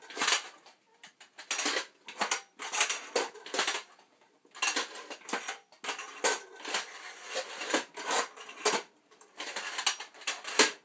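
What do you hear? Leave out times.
Metal robot-costume legs clanking and rattling with each step as they are walked across a concrete floor: the metal tube legs, knee joints and bowl-shaped metal feet knocking.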